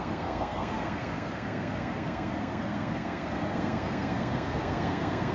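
A pair of coupled electric locomotives approaching and passing close by: a steady rumble of wheels on rails and machinery, growing slowly louder.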